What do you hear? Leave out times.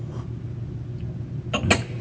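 Mostly quiet room.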